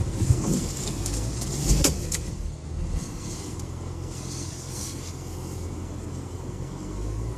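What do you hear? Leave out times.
SUV engine heard from inside the cabin while crawling over a rutted off-road track, its low note stepping up and down with the throttle.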